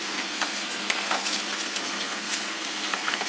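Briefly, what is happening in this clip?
Steady rain falling and pattering on surfaces, with many scattered sharp drop ticks.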